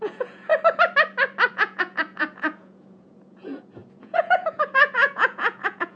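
Hearty laughter in two long bursts of rapid ha-ha pulses, about six a second, with a short pause between.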